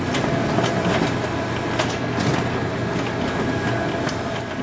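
Steady background noise with scattered soft clicks at irregular intervals, fading out near the end.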